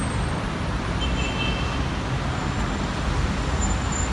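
Steady road traffic noise with a low rumble and no distinct single vehicle, plus a brief faint high tone about one and a half seconds in.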